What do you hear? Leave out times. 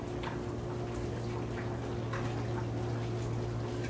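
Gloved hands mixing pork chunks through a wet marinade in a glass bowl: faint squelching with scattered small clicks, over a steady low hum.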